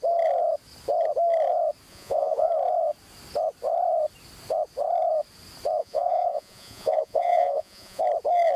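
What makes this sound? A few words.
dove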